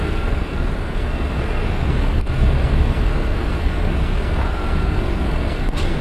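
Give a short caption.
A motor running steadily.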